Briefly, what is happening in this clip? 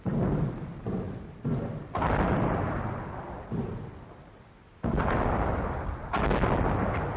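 British artillery barrage.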